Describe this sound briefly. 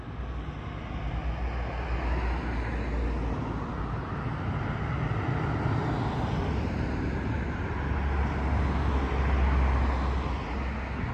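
Motor vehicle noise.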